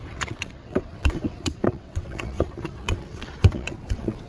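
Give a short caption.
Wooden rolling pin rolling roti dough flat on a floured wooden board.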